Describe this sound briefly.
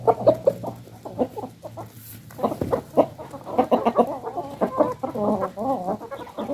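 A flock of domestic hens clucking and calling over and over as they peck at feed.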